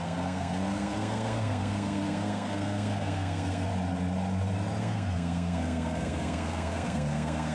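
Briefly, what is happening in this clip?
UAZ-469 off-roader's engine working under load as the vehicle wades through a river and climbs out up a muddy bank.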